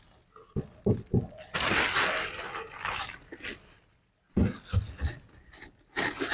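Clear plastic wrapping crinkling as a leather boot is pulled out of it, with a few short knocks and one sharper thump just before the middle.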